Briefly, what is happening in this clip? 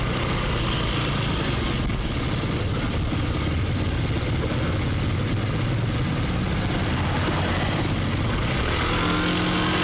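Scooter engine running under way.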